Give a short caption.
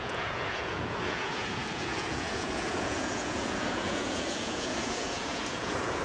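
Jet engine noise of a British Airways Boeing 777-200ER's Rolls-Royce Trent 800 engines on final approach, descending low toward the runway.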